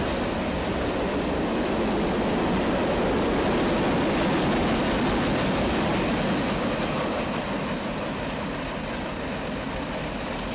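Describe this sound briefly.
Wheels of a long intermodal freight train rolling on the rails as its last cars pass and move away.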